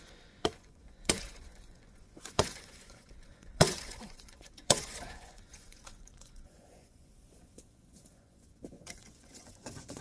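A series of sharp knocks or cracks: five loud ones about a second apart, the last two with a short ringing tail, then a few fainter clicks near the end.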